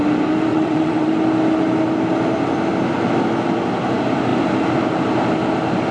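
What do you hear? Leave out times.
Diesel engine of a Mercedes-Benz heavy-haul tractor unit running under load as it creeps forward with a heavy tank load, its note climbing slowly and dropping back sharply several times over a steady wash of running noise.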